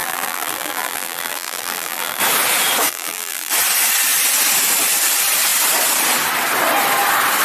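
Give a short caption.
Steady hissing background noise of a factory workshop.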